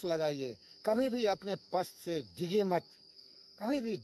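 A steady, high-pitched chorus of insects runs under a man's speech. The voice pauses briefly near the end and then starts again.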